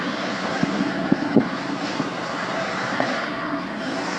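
Fireworks going off in a few short, dull bangs, the loudest about one and a half seconds in, over a steady background hiss.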